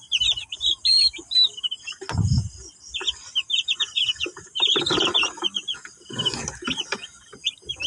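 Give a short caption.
A brood of young broiler chicks peeping continuously, many short high chirps overlapping, with scattered knocks and low thumps.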